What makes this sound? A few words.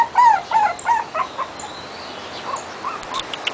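puppy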